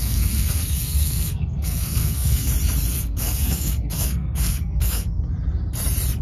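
Aerosol can of engine brightener spraying in hissing bursts: two long sprays, then four short quick squirts around the middle, then another long spray near the end.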